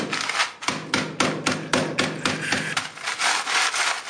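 Wooden rolling pin pounding Oreo biscuits inside a plastic bag to crush them into fine crumbs: a quick run of knocks about three a second, with the bag crinkling under the hands, the crinkling strongest in the last second or two.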